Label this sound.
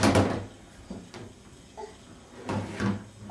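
laundry basket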